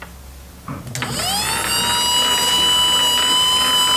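Two-speed windscreen wiper motor, run through a variable speed controller and geared to a lathe leadscrew, switched on about a second in with a click. It spins up with a rising whine, then runs at a steady high whine.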